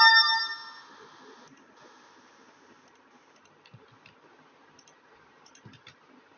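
A phone's message notification chime, several ringing tones together, dying away over the first second. Faint scattered clicks follow.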